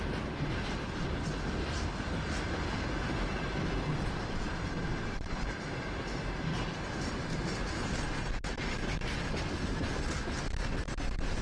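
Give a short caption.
Freight train rolling past, its wagon wheels clattering steadily over the rail joints. A thin, high, steady tone runs underneath.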